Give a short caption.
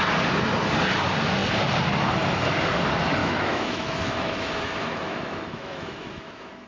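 Twin turbofan engines of an Embraer E-Jet at full takeoff power, a steady rushing noise with a faint constant high hum, the jet rolling on a wet runway and lifting off.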